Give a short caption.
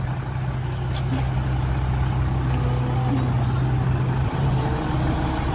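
Heavy diesel engine running steadily, its pitch shifting slightly up and down now and then.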